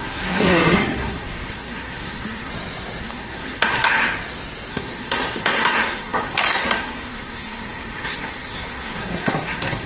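A metal spoon clinking and scraping against an aluminium pot of cooked rice, with a short run of sharp knocks about halfway through.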